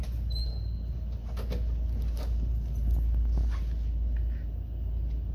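Key turning in the trunk lock of a 1966 Ford Mustang and the trunk lid unlatching and lifting open: a few short clicks and metallic clunks over a steady low rumble.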